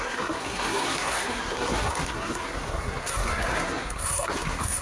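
Shallow water sloshing and splashing, with wind rumbling on the microphone.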